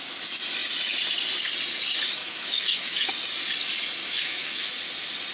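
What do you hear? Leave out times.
Bottle-fed airbrush spraying paint: a soft, wavering hiss of compressed air that swells and eases as the trigger is worked.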